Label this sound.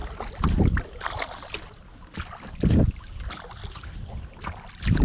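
kayak paddle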